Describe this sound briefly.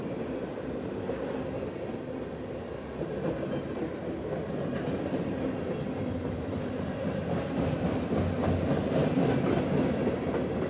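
CSX freight train rolling past, its cars' wheels clattering steadily over the rail joints.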